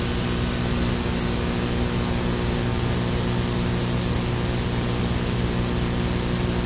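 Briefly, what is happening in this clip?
Steady videotape hiss and electrical hum with no game sound.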